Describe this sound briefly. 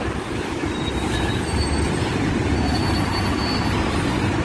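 Steady rumble of nearby city road traffic, with buses and other heavy vehicles, growing slowly louder.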